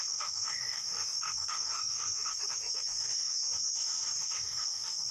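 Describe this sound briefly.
A steady high-pitched insect chorus.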